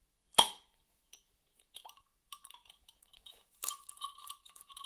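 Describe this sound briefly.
Swing-top glass bottle being opened.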